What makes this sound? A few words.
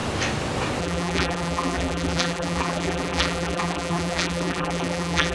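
ticking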